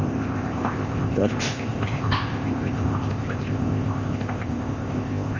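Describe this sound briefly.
Steady machinery hum of a commercial kitchen's equipment.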